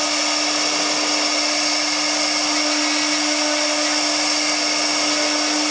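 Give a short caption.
CNC router spindle running at a steady speed while its bit carves relief into MDF board: a constant high-pitched whine over a steady low hum, with no change in pace.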